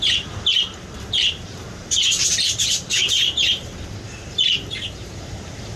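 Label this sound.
budgerigar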